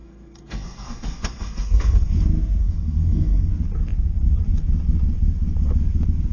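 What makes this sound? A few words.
car engine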